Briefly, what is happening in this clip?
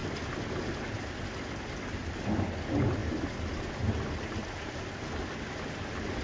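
Steady rain hissing.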